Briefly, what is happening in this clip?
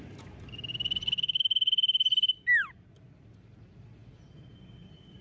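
A caged common iora (sirtu/cipoh) calling.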